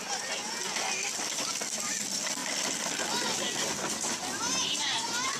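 Young children's voices chattering and calling out on a playground, with scattered sharp clicks and knocks, most of them in the first half.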